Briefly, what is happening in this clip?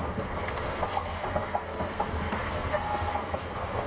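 Interior running sound of an Osaka New Tram 200 series, a rubber-tyred automated guideway train, heard from the car floor while under way. A steady low hum and rumble carries frequent small clicks and rattles.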